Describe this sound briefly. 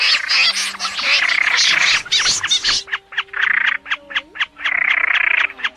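Snipe calls from a trapping lure recording: harsh, rasping calls repeated densely one after another.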